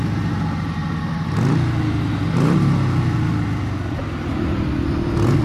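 ATV engine running while riding along a dirt road. Its pitch rises about one and a half seconds in, then dips and climbs again near the middle as the throttle changes.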